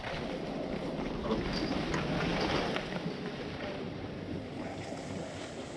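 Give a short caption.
Skis hissing and scraping over cut-up, packed piste snow, with wind buffeting the camera microphone.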